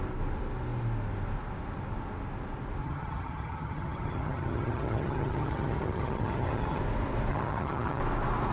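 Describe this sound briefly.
Mercedes-Benz C-Class All-Terrain's four-cylinder engine running on the road, its pitch rising and falling with gear changes, with tyre and wind noise.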